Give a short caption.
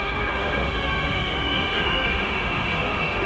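Fighter jet engine running with a steady rumble and a high turbine whine.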